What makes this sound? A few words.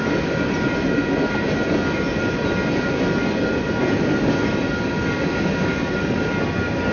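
railroad crossing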